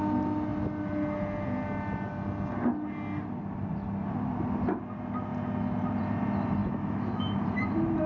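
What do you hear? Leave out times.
Komatsu PC200-6 excavator's six-cylinder diesel engine running steadily, with whining tones that come and go and several sharp clanks.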